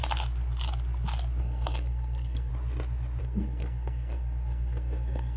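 Crisp crunching and chewing of chicharon, deep-fried pork rinds, being bitten: several sharp crunches in the first two seconds, then softer, sparser chewing. A steady low hum runs underneath.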